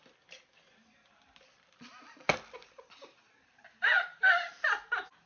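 Two women laughing in several short, high bursts in the second half, after a single sharp, sudden sound about two seconds in.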